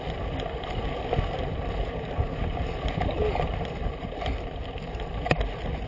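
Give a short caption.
Mountain bike riding a dirt singletrack: knobby tyres rolling on dirt.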